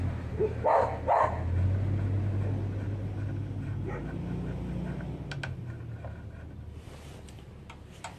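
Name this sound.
dog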